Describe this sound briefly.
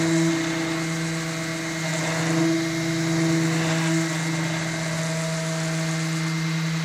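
Electric orbital sander running steadily, its pad grinding over a fiberglass skateboard deck: a constant motor hum under a gritty sanding hiss that swells a little now and then as the sander is pressed and moved.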